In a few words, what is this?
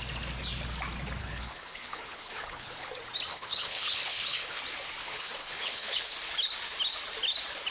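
bird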